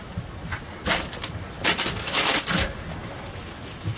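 Wet hands shaping a soft, sticky almond-flour dough ball and setting it down on parchment paper: quick patting and squishing, a short burst about a second in and a longer one around two seconds in.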